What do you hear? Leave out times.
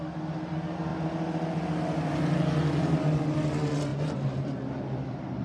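A pack of pickup-truck race cars running past on an asphalt oval, several engines at once.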